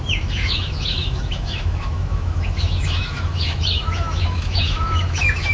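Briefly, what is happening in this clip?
Several wild birds chirping and trilling, many short overlapping calls in clusters with brief lulls, over a faint steady low rumble of outdoor background noise.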